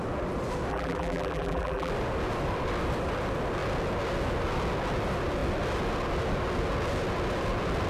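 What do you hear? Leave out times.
An aircraft carrier's anchor chain running out over the windlass as the anchor is lowered.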